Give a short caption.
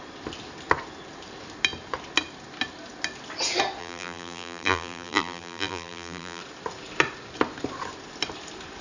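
Pork pieces sizzling in a pan of fish sauce as they are stirred and tossed with a long wooden utensil, which knocks against the pan in irregular sharp clicks.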